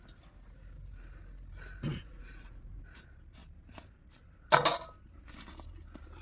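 An insect chirping in a steady high pulse about twice a second, over scattered handling and tearing noises from a raw chicken being cut apart with a knife over a steel plate. A sharp knock about five seconds in is the loudest sound.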